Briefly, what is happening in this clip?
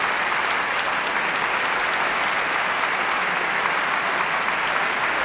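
Concert hall audience applauding after a live orchestral and vocal performance.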